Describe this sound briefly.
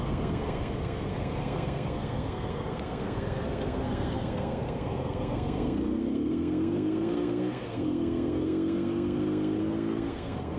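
Keller Crono 110 scooter's small single-cylinder four-stroke engine running under way, with wind and road noise.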